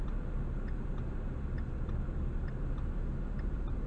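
Steady low rumble of a car idling in stopped traffic, heard from inside the cabin, with a faint, regular ticking about twice a second.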